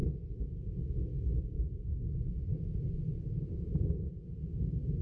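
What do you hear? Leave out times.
Thunder.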